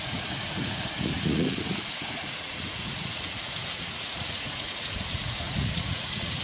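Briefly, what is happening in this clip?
Skewered prawns shallow-frying in hot oil: a steady sizzle throughout, with a few brief low rumbles.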